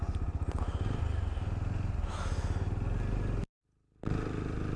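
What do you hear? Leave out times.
Motorcycle engine running at low speed, a steady low rapid pulsing.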